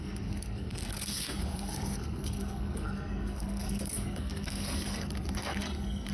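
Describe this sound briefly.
Thin plastic poly mailer bag crinkling and rustling as a box is packed into it and its self-seal adhesive flap is pressed shut.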